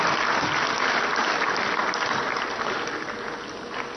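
Audience applauding, a steady patter of many hands clapping that dies down near the end.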